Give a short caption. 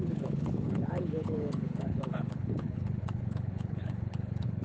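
Hooves of a Sindhi crossbred mare clip-clopping on asphalt as she trots pulling a two-wheeled cart, over a steady engine hum from the following vehicle.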